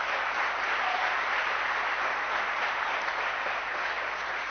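Audience applauding steadily for several seconds, fading near the end.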